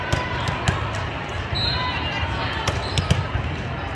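Volleyballs being struck and bouncing on hard courts around a large, echoing hall: sharp smacks at irregular moments over a steady murmur of crowd chatter.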